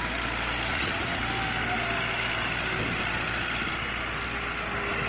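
Diesel engines of a Massey Ferguson 240 tractor and a wheel loader running steadily, a continuous low engine sound at an even level.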